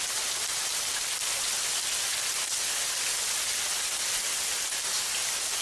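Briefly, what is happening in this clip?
Heavy rain falling steadily: a dense, even hiss with scattered small drop splashes.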